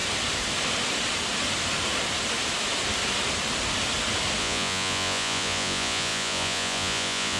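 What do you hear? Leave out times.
A tall waterfall plunging into a pool, making a steady, even rush of falling water that does not change.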